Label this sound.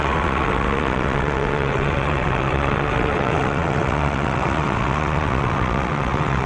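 tractor engine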